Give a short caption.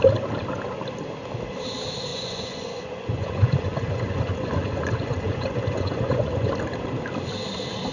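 Scuba diver breathing through a regulator underwater.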